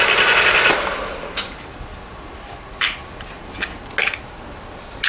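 Milling machine drilling into steel held in a vise, with a steady running noise that stops about half a second in. It is followed by about five short, sharp metallic clicks and taps as parts and tools are handled at the chuck and vise.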